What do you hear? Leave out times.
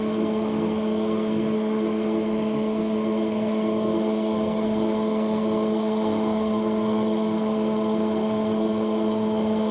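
Steady electrical or mechanical hum, several held tones with a low one strongest, unchanging throughout.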